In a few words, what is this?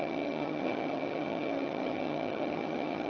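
machine hum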